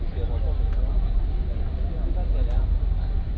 南寮漁港, Lüdao Township - In the cabin
In the cabin